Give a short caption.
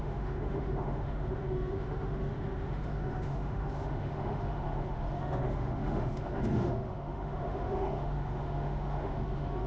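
Bangkok BTS Skytrain car running along its elevated track, heard from inside the car: a steady rumble and hum.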